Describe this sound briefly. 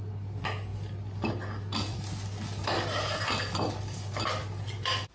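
Knocks and clatter of a wooden cutting board and a knife as sliced cucumber is pushed off the board into a ceramic bowl.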